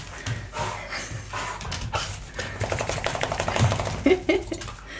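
A freshly bathed dog scrambling and rubbing itself on a rug over a tiled floor, its claws clicking and scuffling in quick, uneven taps, with some panting. This is the excited dash-about of a dog just out of the bath.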